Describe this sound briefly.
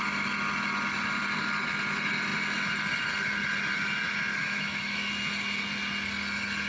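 Small electric motors of a bench battery-charging rig running steadily: a low hum with several steady higher whining tones over it.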